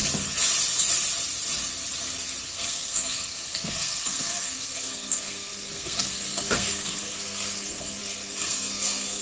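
A spatula stirs and scrapes pancit noodles and vegetables around a steel pot over a gas flame, with a steady sizzle of frying under it. A few sharper knocks come as the utensil strikes the pot.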